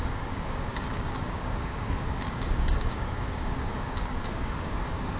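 Steady background hiss and low hum, with faint light clicks, often in quick pairs, about once a second or so.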